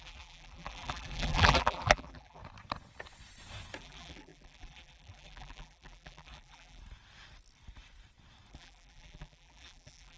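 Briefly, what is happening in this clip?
Spinning reel being cranked while a fish is fought from a kayak, with handling knocks and rustles on the hull and three short, loud bursts of noise.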